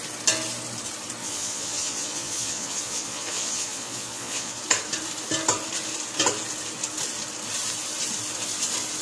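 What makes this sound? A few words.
frying food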